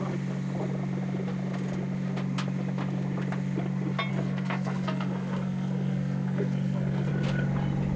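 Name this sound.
machine hum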